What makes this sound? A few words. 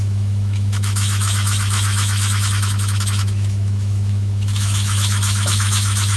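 marker pen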